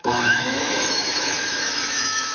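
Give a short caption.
A DeWalt table saw cutting through a piece of 1-inch oak.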